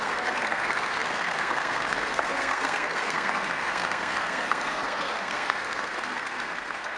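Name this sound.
audience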